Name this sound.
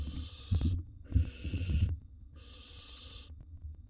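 barn owl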